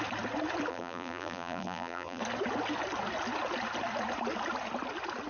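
Shallow stream running over rocks, a steady rush and ripple of water that fades out near the end.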